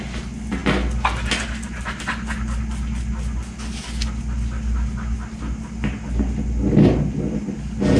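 Light clicks and rattles of small metal parts being handled: a dimple die and a rivet being fitted through a hole in a thin aluminium skin, over a steady low hum. A louder, short sound comes about seven seconds in.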